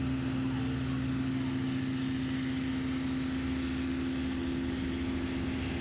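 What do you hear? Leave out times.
Long Island Rail Road DE30AC diesel locomotive.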